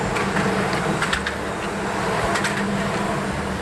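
Vehicle engine idling: a steady low hum over a rumble, with a couple of short sharp clicks or hisses about a second in and again around two and a half seconds in.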